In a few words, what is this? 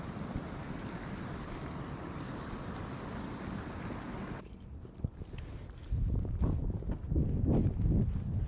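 creek water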